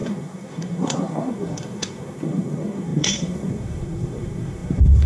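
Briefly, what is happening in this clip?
Thunder rumbling in a thunderstorm, with scattered sharp ticks over a low rumble.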